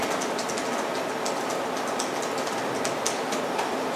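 Computer keys tapped in short, irregular clicks, faint over a steady room hiss.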